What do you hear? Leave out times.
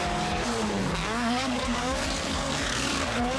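Drift cars sliding under power: engines held at high revs, rising and falling, with tyres squealing as they spin.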